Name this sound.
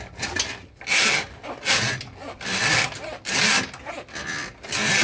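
drain snake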